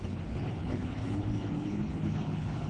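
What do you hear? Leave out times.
Pickup trucks and cars driving slowly past one after another, their engines running with a steady low exhaust note.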